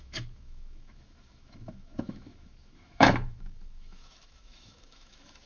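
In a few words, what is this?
wooden box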